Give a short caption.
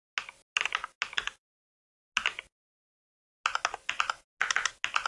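Typing on a mechanical keyboard: quick runs of key clicks broken by short pauses, with silence between the keystrokes.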